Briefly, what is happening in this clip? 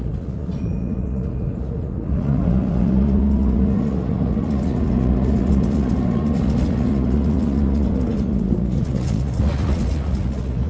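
Euro 3 Dennis Dart single-deck bus, heard from inside the saloon.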